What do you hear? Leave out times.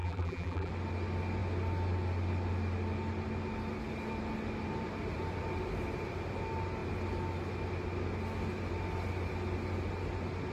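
100-tonne double-girder overhead crane's bridge travelling along its runway rails, with a steady low hum from its travel drive and faint steady whine tones above it.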